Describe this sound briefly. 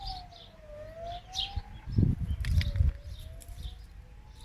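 Small birds chirping and twittering throughout.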